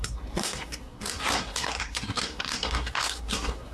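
A plastic dog-treat packet being torn open and rummaged in by hand: close, sharp crinkling and crackling in quick, irregular runs, with soft handling thumps underneath.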